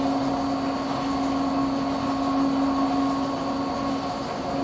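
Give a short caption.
Dairy milking machine running in the milking shed: a steady mechanical hum with several held tones, from the vacuum system and pulsators working the clusters.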